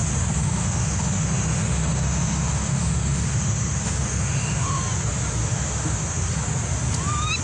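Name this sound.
monkey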